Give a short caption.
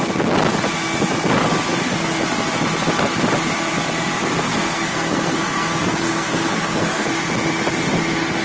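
Rigid inflatable boat's engine running steadily at speed, with a steady drone, over the rush of water against the hull and wind buffeting the microphone.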